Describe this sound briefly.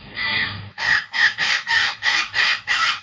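Cockatoo calling.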